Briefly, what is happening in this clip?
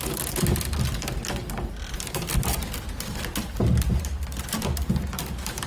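Peeled willow rods clicking, creaking and rustling as they are woven by hand in and out of the stakes of a round wicker tray, with irregular clicks throughout.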